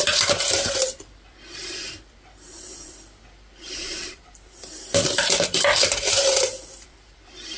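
A metal spoon scraping and clinking against a container as it scoops thick sugar glaze, in two bouts: about a second near the start and a second and a half past the middle.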